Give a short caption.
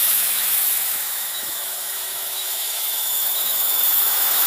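Small unmanned model helicopter with a spraying rig, its motor and rotors running at a steady high whine.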